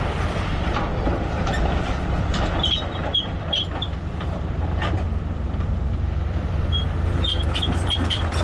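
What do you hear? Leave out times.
Caterpillar 320-series hydraulic excavator's diesel engine running steadily under load as it digs and swings.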